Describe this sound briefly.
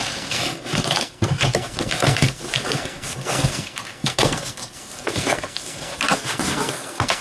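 Cardboard box being opened with a utility knife: the blade scraping through packing tape, tape and cardboard flaps being torn and pulled apart, with rustling and knocks.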